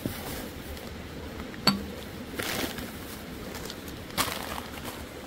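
Mostly near silence, broken by a sharp clink about two seconds in and two brief rustles, as litter such as cans and bottles is gathered into a thin plastic bag.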